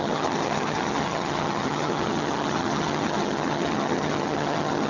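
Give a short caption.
Ocean surf breaking and washing up a sandy beach: a steady, continuous rush of heavy waves and foam.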